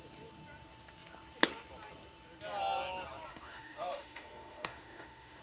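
A pitch arriving at home plate with one sharp, loud pop about one and a half seconds in, followed by raised voices calling out across the field and a fainter click near the end.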